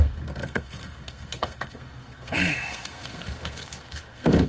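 Small clicks and rattles of hand tools as stripped wire ends are pushed into a butt connector and crimped, with one sharp, loud knock near the end. A short grunt-like voice sound comes about halfway through.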